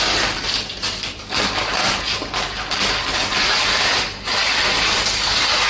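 Scissors snipping through baking parchment in a run of irregular cuts, the stiff paper crinkling as it is handled.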